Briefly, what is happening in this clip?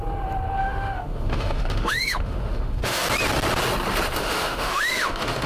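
Car crash heard from inside the car: tyre and road noise.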